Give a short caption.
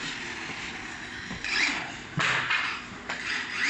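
RC monster truck driving over paving, its motor whining up and down in pitch as it speeds up and slows.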